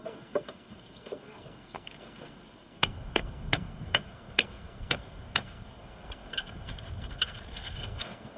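Hammer driving a metal tent peg into hard ground: about seven sharp strikes, roughly two a second, starting about three seconds in, then a couple of lighter taps.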